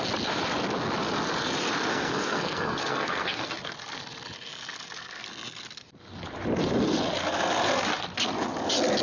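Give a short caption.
Skateboard wheels rolling on concrete and asphalt, with board pops, landings and clattering impacts, in several short stretches that cut off abruptly.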